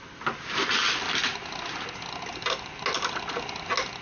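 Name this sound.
ratchet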